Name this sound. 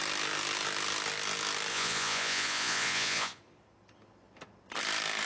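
impact wrench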